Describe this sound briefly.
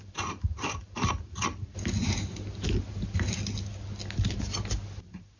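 Small metal parts of a hand-cranked drill being handled and fitted together.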